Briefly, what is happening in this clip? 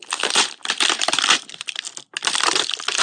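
Toy packaging being torn open and handled.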